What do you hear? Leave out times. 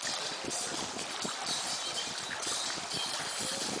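Pool water sloshing and splashing as a small child wades through it, pushing the water with her arms, with many small irregular splashes.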